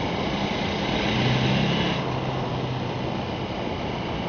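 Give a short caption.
Heavy wind rush on the camera while riding a KTM 1290 Super Adventure at road speed, with its V-twin engine running underneath.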